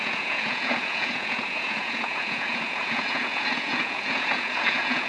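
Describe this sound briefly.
Express passenger train coaches rushing past at speed: a steady rush of air and wheel-on-rail noise with a repeating low clatter from the wheels.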